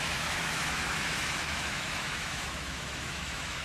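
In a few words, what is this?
siren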